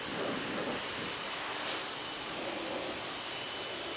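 Pressure washer spraying water in a steady hiss as the car is rinsed.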